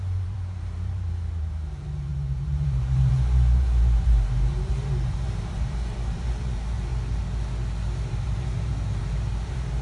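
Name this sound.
motor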